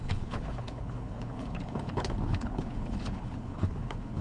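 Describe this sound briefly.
Origami paper rustling and crackling as it is folded and creased by hand.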